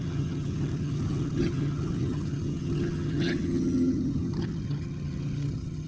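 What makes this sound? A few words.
motorcycle engine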